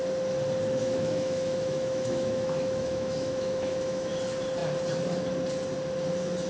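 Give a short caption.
A steady hum held at one pitch over a low room murmur, with a few light clicks.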